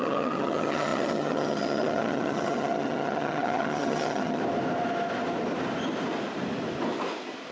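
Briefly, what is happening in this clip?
A Rome Metro electric train pulling out of an underground station.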